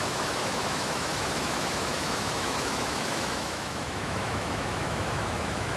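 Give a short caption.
Water spilling over a low bedrock ledge into a shallow pool, a steady, even rushing splash.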